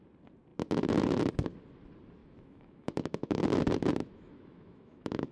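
Aerial firework shells bursting in three rapid volleys of loud bangs, each volley about a second long, with quieter stretches between them.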